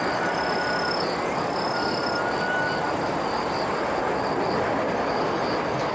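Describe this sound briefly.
Insects chirping in short, repeated trills over a steady wash of outdoor background noise.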